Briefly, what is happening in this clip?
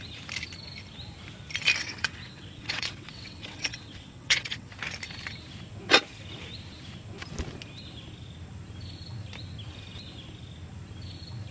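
Small tools and gear being handled and set down on a foil-faced sleeping mat: irregular clinks, clicks and rustles of metal tools, leather and cloth.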